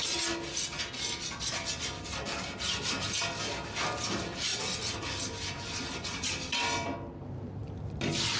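Metal spatula scraping back and forth across a Traeger Flatrock griddle's flat steel top in quick repeated strokes, spreading cooking oil. About seven and a half seconds in, a steady sizzle starts as the marinated fajita meat goes onto the hot griddle.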